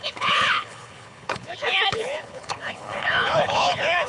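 Raised voices of sideline spectators shouting to youth soccer players, in several short calls. A few sharp knocks come in between, about one and a half, two and nearly three seconds in.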